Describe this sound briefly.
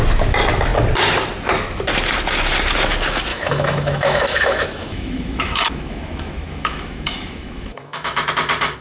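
A wrench working the bolts of an old cast-iron bench vise: irregular metallic clicks, knocks and scrapes, with a few sharper knocks among them.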